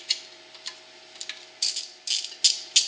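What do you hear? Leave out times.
Metal clicks and clinks from hand work on a small engine: valve cover bolts being backed out with a hand driver and the valve cover of a Briggs & Stratton OHV engine coming off.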